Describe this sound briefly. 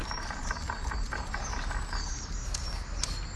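Outdoor lakeside ambience: a steady low rumble, like wind on the microphone.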